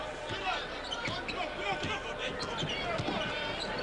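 A basketball dribbled on a hardwood court, under a steady din of arena crowd voices.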